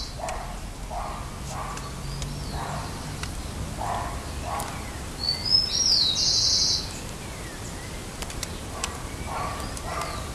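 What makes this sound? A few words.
bird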